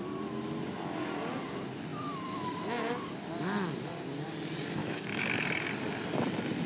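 Several sport motorcycle engines revving and riding past, their pitch rising and falling repeatedly as the throttles are worked for stunts.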